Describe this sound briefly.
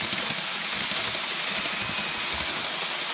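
N-gauge model train (KATO E257 series 2000 set) running on track: a steady hiss of its small metal wheels rolling along the rails.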